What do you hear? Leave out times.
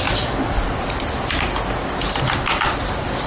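Computer keyboard typing.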